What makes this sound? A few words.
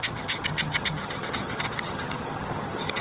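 knife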